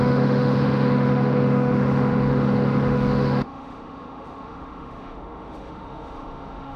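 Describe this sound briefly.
Aircraft engines running at a steady drone with a fixed hum.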